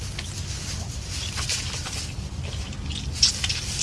Soundscapes > Nature
Baby lambs nursing 04/21/2023
Baby lamb nursing
baby-lamb, countryside, farm, field-recordings, nursing